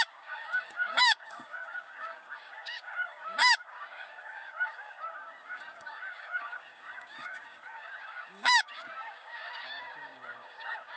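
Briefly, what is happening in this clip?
A large flock of snow geese calling overhead: a constant clamour of many overlapping calls.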